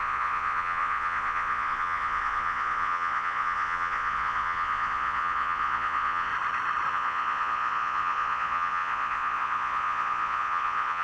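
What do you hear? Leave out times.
HO scale 600 class model train running along the track, its small electric motor giving a steady whine with a light rattle of wheels on rail, heard close up from a camera riding on the train.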